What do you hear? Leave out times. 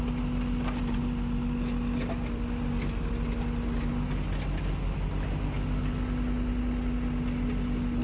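JCB backhoe loader's diesel engine running steadily under hydraulic load while the backhoe digs, with a few short sharp knocks of stone and bucket.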